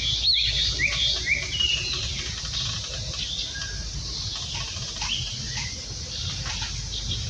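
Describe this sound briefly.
Birds chirping and calling, with short high chirps and quick runs of falling notes, over a steady low rumble.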